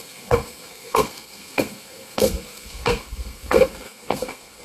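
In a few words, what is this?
axe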